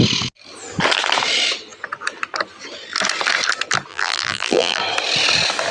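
Handling noise from the air rifle and the phone filming through its scope: a run of small clicks and short metallic rattles, with one sharper click about four and a half seconds in.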